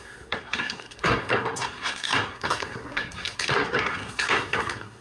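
Connect Four discs clacking as they are dropped into the game's grid and handled, a quick irregular series of hard plastic clicks and knocks.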